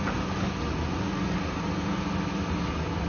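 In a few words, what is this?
excavator engine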